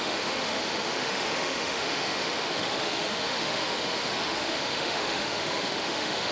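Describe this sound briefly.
Steady cabin noise of a Cessna 152 in flight: the Lycoming O-235 four-cylinder engine and propeller running evenly under the rush of air past the airframe, with a faint steady drone running through it.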